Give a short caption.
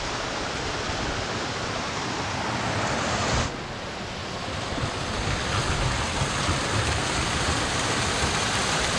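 Water rushing down small gritstone cascades and a waterfall into plunge pools on the River Dane, with wind buffeting the microphone.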